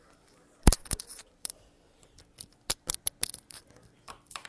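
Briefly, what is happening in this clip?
Slime being pressed on a glass table and stretched into a thin bubble: scattered clicks, crackles and tearing pops.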